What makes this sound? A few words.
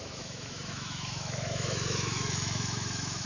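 vehicle engine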